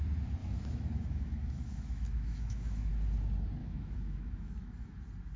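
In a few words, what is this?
vehicle engine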